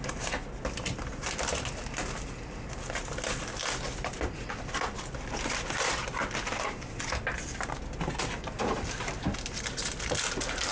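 A trading-card hobby box and its packs being opened by hand: wrappers and a foil card pack crinkling and tearing in an irregular string of crackles.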